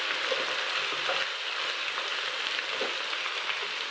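Hot oil sizzling steadily in a karahi as chopped ginger and garlic fry with bitter gourd.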